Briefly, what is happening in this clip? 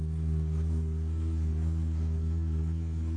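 A tourist road train's engine running under way, a loud steady drone.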